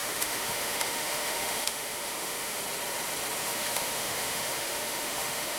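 Car engine idling steadily, with a few faint clicks.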